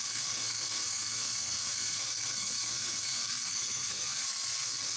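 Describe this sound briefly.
LEGO Mindstorms NXT motor spinning a LEGO Technic gear train and wheel.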